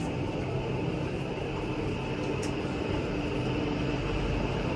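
Electric rack-railway railcar of the Pilatus cogwheel railway running on the climb: a steady rumble with a low hum from the drive and cog gear.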